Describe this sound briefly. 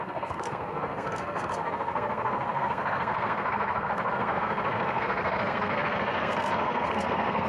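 Steam locomotive working hard, its rapid exhaust beats growing steadily louder as it approaches.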